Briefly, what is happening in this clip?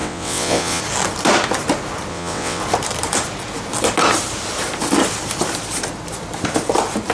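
Plastic side molding cover of a Honda Lead 50/100 scooter being pulled off its body by hand: a run of irregular clicks and sharp snaps as its clips let go, with plastic rubbing between them.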